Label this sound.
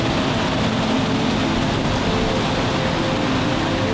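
background noise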